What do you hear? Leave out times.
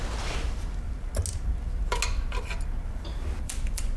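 Small metal and glass items clinking and clicking as they are handled inside a lockable metal box.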